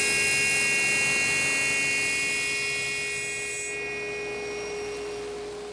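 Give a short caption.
Small table saw motor starting with a steady hum.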